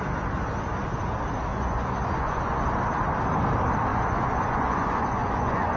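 Steady rushing background noise that grows a little louder about two and a half seconds in, with a faint, thin, high steady whine above it.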